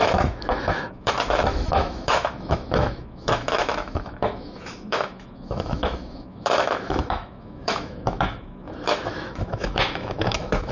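Clear plastic bags of Lego pieces rustling and crinkling as they are handled, with irregular sharp clicks and taps throughout.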